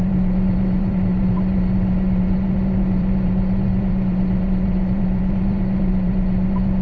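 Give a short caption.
John Deere 6170R tractor idling, heard from inside the cab as a steady drone with a strong, unchanging low hum.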